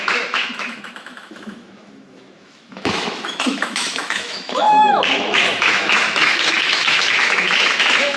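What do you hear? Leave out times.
Table tennis rallies: the ball clicking quickly back and forth off the rackets and the table.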